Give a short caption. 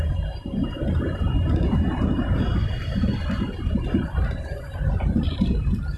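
Car driving, heard from inside the cabin: a steady low rumble of engine and road noise.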